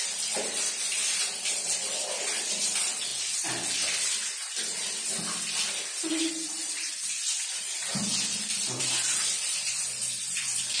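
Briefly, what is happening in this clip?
Water running in a stream from a wall tap and splashing onto a pug and the tiled floor as the dog is rinsed.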